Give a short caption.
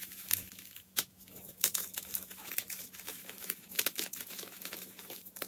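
Fresh white gym chalk blocks crushed and crumbled in the hands over a bed of chalk powder: dense, irregular crunching and crackling, with sharper snaps as pieces break apart.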